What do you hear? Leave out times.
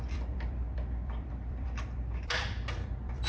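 Light metallic clicks and clinks of bolts and brackets being handled.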